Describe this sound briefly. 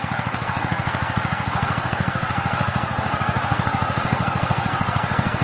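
The single-cylinder diesel engine of a two-wheel power tiller runs steadily while the tiller works through ploughed soil.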